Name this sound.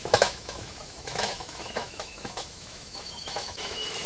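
footsteps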